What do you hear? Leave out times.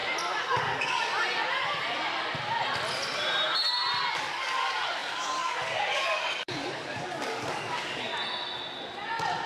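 A volleyball being served and struck during rallies in a large gym, the hits echoing around the hall. Players and spectators call out and chatter throughout.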